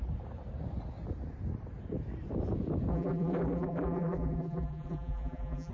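Wind buffeting the microphone: a loud, low rumble that gets louder about halfway through.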